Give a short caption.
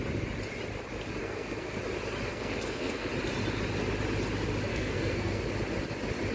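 Large diesel coach engines running steadily with a low hum, as buses idle and one drives slowly across the terminal apron.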